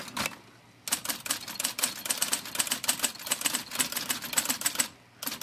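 IBM Model C electric typewriter being typed on, with its impression control set to low: a couple of keystrokes, then a fast run of typebar strikes at about eight to ten a second. The run breaks briefly about four and a half seconds in and starts again near the end. A faint steady motor hum sits under the strikes.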